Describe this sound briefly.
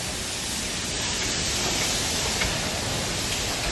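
Stanier Princess Coronation class steam locomotive 6233 'Duchess of Sutherland' drifting slowly past, a loud steady hiss of escaping steam swelling as the engine goes by, over the low rumble of the train.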